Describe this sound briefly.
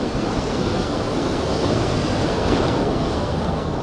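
Ocean surf washing in around the shallows.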